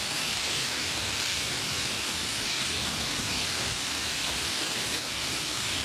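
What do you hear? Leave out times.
Steady rainfall: an even, unbroken hiss of rain, brightest in the upper range.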